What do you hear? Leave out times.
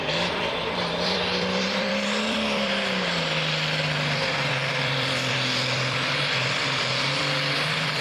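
Turbocharged diesel engine of a Pro Farm class Ford pulling tractor running at full power while dragging a weight-transfer sled.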